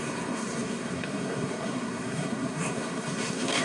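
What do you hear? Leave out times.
Pencil scratching across drawing paper in short, light strokes over a low steady hum.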